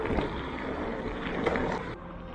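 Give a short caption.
Wind rushing over the microphone and an e-mountain bike's tyres rolling fast over a gravel track at about 35 km/h, with scattered knocks and rattles from bumps.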